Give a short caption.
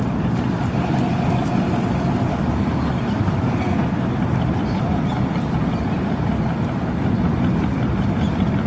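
Vintage Chevrolet pickup truck's engine running steadily at low revs as the truck rolls slowly by.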